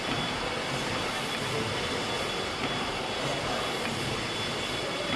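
Large horizontal steam mill engine running steadily in its engine hall: an even mechanical running noise with a thin steady high whine and a few faint clicks.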